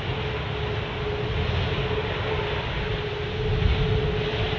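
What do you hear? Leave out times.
Airbus A380-841's Rolls-Royce Trent 900 engines at taxi power as the jet taxis, a steady whine over a low rumble.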